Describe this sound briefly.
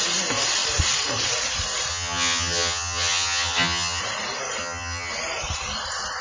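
Chopped onions sizzling in hot oil in a steel kadai while being stirred with a wooden spatula, which knocks lightly against the pan a couple of times; the onions are being fried down towards golden brown.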